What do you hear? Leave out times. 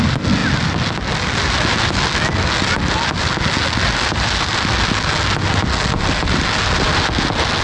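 Fireworks display going off: a dense, irregular run of bangs and crackling pops.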